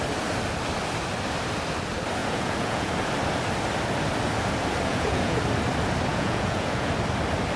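Big storm-swell waves breaking on the shore: a dense, continuous rush of surf with no pause between breakers, a little louder about four and a half seconds in.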